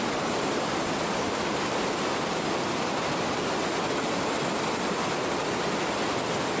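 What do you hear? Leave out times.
Mountain valley stream rushing, a loud steady wash of water.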